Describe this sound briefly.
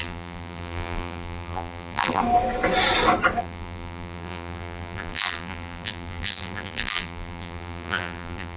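A low thump as the CD is set on the tray.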